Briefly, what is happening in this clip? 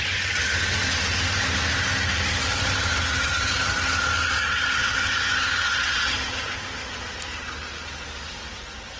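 Amtrak GE Genesis P42DC diesel locomotive working hard with its passenger train.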